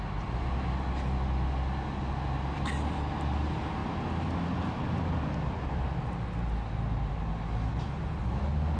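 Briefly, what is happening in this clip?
Car traffic driving through a road underpass: a steady low rumble of engines and tyres.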